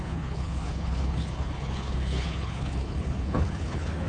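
Steady low rumble of an idling engine, with one sharp click about three and a half seconds in as the MG Comet EV's tailgate latch is released.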